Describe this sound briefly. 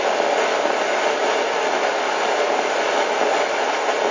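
Spirit box hissing out steady white noise, breaking up a little now and then.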